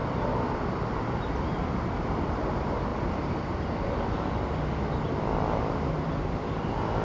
R. Jaqueira - Cidade das Flores, Osasco - SP, 02675-031, Brasil - manhã na varanda campo aberto
captação estéreo com microfones internos
26 April, 07:35